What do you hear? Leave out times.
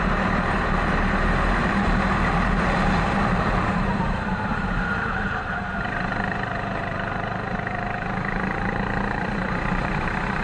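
Go-kart engine running at speed, heard from on board.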